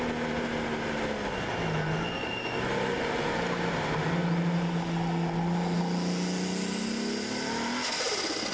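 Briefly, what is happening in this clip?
Nissan R32 Skyline's turbocharged RB20DET straight-six, running on E85, pulling hard around a circuit. Its pitch climbs through each gear and drops at each shift.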